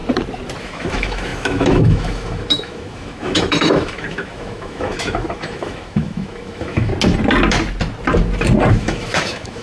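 Scattered metallic clicks, knocks and scrapes of gloved hands working a Saab 9-5's brake disc and parking-brake parts at the wheel hub, with sharper knocks about one and a half and three and a half seconds in and a cluster near the end.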